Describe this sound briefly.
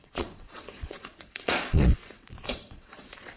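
Hands squishing, folding and pressing a thick lump of glossy slime, giving sticky crackling and squelching noises in irregular bursts.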